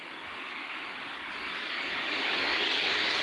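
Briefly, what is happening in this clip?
High-speed train passing at speed on the line.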